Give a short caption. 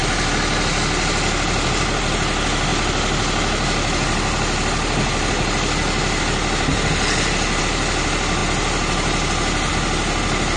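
Generator engine running steadily, a constant mechanical drone with a low hum.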